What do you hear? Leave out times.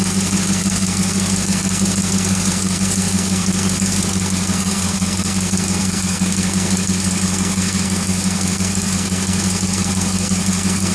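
BMW E38 740iA's M62B44 4.4-litre V8, exhaust running with the rear mufflers removed: revved up and down several times.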